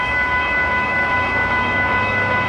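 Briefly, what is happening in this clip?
Level-crossing warning bell ringing steadily.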